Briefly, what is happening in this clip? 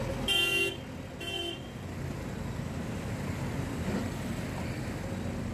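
JCB backhoe loader's diesel engine running steadily while it moves a loaded front bucket, its engine note dropping and rising with the work.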